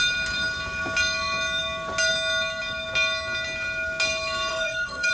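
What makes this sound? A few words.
locomotive bell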